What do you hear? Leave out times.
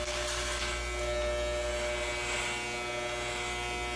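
Corded electric hair clippers buzzing steadily as they cut a man's hair, the buzz rising and falling a little as the clippers move over the head.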